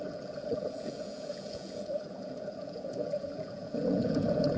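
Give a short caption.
Scuba diver breathing through a regulator underwater.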